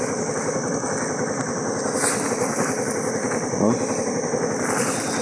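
Night chorus of crickets: a steady, continuous high-pitched trill, with a brief rustle about one and a half seconds in and a short vocal sound near the end.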